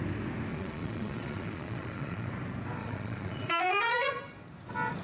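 Scania coach's horn sounding one loud blast of about half a second whose pitch climbs, followed by a short second toot about a second later, over steady street noise.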